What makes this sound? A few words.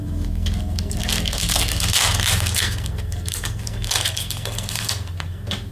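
card pack wrapper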